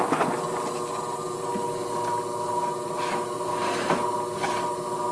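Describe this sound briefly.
Brake-shoe riveting machine running idle with a steady electric hum.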